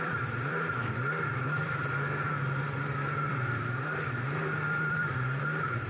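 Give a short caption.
1998 Kawasaki SXI Pro stand-up jet ski's two-stroke engine running at low speed, its pitch dipping and climbing again over and over as the throttle is worked on and off, with water spray hissing at the hull.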